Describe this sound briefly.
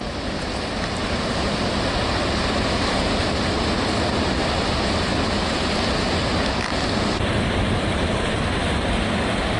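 Water gushing out of large pump-house outlet pipes into a channel: a loud, steady rush.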